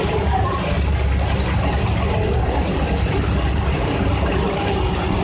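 Chicken and vegetables cooking in a wok on the stove: a steady low rumble with a faint sizzling hiss above it.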